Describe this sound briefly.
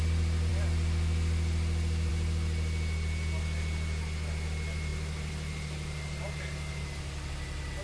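Nissan Frontier 4.0-litre V6 started.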